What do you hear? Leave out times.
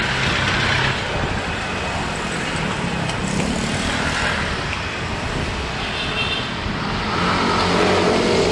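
Street traffic: motor vehicles running past.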